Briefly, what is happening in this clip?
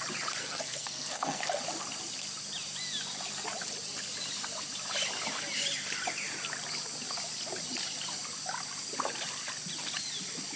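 A wooden paddle dipping and pulling through still water, with soft splashes and drips as a dugout canoe is rowed. A steady high insect buzz runs underneath.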